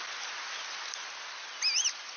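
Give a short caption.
Osprey chirping.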